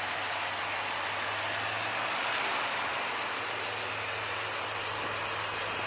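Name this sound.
car engine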